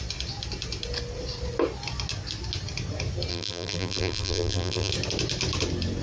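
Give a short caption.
Liquid poured from one plastic bottle into another.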